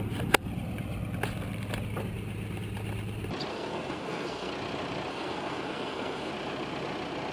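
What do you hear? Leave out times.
A BDZ class 77 narrow-gauge diesel-hydraulic locomotive's engine running as it draws a train of coaches into the station, growing slowly louder as it nears.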